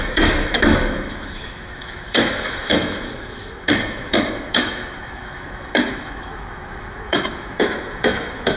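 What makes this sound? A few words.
knocking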